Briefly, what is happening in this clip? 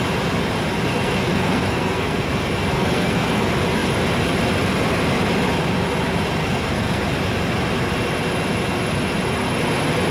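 Helicopter in flight heard from inside the passenger cabin: the steady, loud noise of engine and rotor, with a thin high whine running over it.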